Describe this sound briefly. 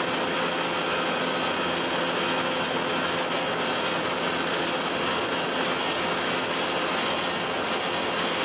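Johnson 60 hp two-stroke outboard running steadily at high speed, around 5000 rpm at wide-open throttle, over the rush of water and wind.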